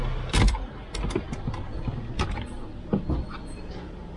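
Scattered sharp clicks and plastic knocks as wiring-harness connectors are worked loose with a screwdriver from the back of a car stereo head unit, the loudest knock about half a second in.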